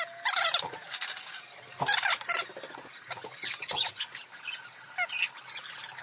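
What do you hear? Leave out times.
Hands handling and tying thin string around a small plastic drone: scattered clicks, scratches and rustles, with a few short high squeaks and chirps.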